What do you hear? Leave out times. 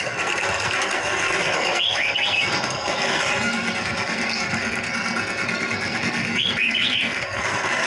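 A steady, dense buzzing drone runs throughout.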